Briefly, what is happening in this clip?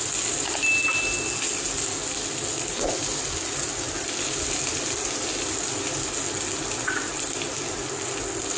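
Boiled potatoes with a tempering of mustard seeds, cumin, curry leaves and green chillies sizzling steadily in oil in a non-stick frying pan on low heat.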